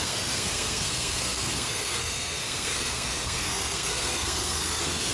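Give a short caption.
Self-service car wash high-pressure wand spraying water onto a car's body, a steady hiss of spray with water spattering as the soap foam is rinsed off.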